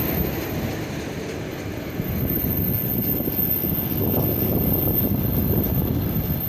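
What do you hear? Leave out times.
A locomotive-hauled train passing close by.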